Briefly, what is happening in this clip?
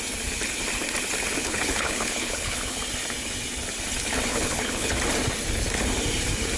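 Mountain bike ride noise: wind buffeting the microphone and tyres rolling over a dirt trail, with scattered knocks and rattles from the bike.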